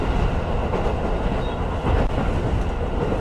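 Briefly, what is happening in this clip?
KiHa E130 series diesel railcar heard from inside the passenger car while running, a steady, continuous noise of engine and wheels on the rails.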